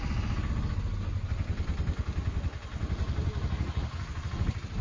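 Auto-rickshaw engine running while the vehicle drives, heard from inside the cabin: a loud, rapid putter that eases off briefly twice, a little before three seconds in and again between about four and five seconds.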